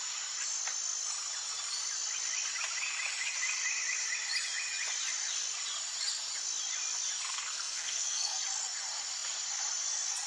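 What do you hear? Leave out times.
Birds singing.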